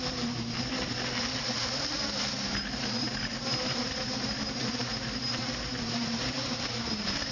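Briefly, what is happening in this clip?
Steady drone of the aircraft's motors and propellers heard from on board, its pitch wavering slightly up and down.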